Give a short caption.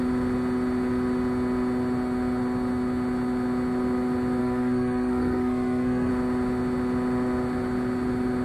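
Mini Talon FPV plane's electric motor and propeller in flight, heard through the onboard camera as a faint, steady hum made of a few fixed tones.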